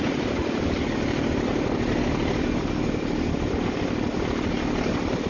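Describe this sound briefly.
Class 14 diesel-hydraulic locomotive's Paxman Ventura engine running steadily under power, a loud even drone heard through an open carriage window of the train it is hauling, with the rush of the moving train underneath.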